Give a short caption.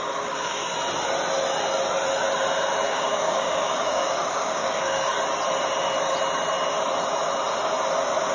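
Hair dryer with a flat concentrator nozzle switched on.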